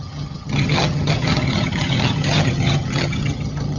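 Lowered VW Saveiro's engine idling, then revving hard about half a second in while the car's front bumper scrapes and clatters against the ground for a couple of seconds. Then it settles back toward idle.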